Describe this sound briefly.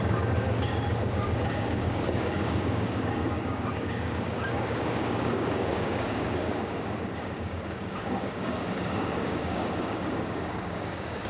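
Amtrak California bilevel passenger train passing close by, its wheels clicking over the rail joints under a steady rumble.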